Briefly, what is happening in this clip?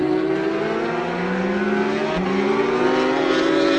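Racing motorcycle engines on a circuit, accelerating hard and shifting up through the gears, with the pitch climbing and dropping back at each shift. Several bikes overlap.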